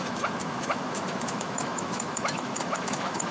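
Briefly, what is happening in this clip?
Red-legged partridges pecking at pellets in a bowl: a steady scatter of quick, faint ticks and taps.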